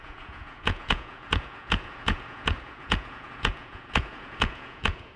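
A paintball marker fired twelve times in a steady string of sharp pops, roughly two shots a second, starting about a second in.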